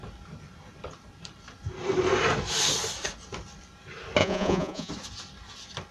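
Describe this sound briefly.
Kerfed plywood being bent and slid around a curved wooden former: wood rubbing and scraping.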